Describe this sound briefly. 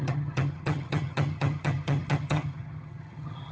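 Body hammer tapping on a car's buckled steel quarter panel to relax the buckles after the damage is pulled out.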